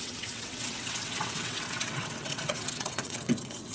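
Hot macaroni water poured from a stainless steel pot through a plastic colander into a sink: a steady splashing rush, with a sharp knock about three and a half seconds in.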